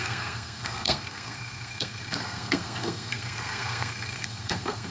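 Small metal pick clicking and tapping against the steel trigger and safety mechanism of a spring-piston air rifle while prying off an E-ring clip: scattered sharp clicks, the loudest about a second in, over a low steady hum.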